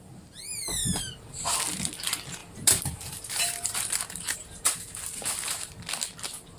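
Plastic snack packets being handled, crinkling and rustling in faint, irregular crackles, with a brief run of high falling chirps about half a second in.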